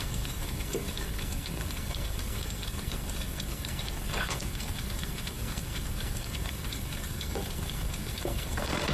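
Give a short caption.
A clock ticking steadily.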